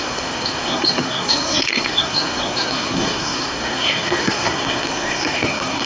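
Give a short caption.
High, quick chirps and short pips repeating in the background, over a faint hiss, with a few light taps and clicks scattered through.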